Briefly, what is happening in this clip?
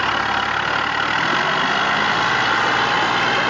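Small farm tractor's diesel engine running steadily under load as it pulls a heavily loaded trailer across soft ground.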